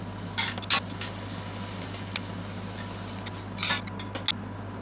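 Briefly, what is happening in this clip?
A spoon stirs sliced onions in a stainless steel saucepan, making scattered clinks and scrapes against the pan over a faint sizzle.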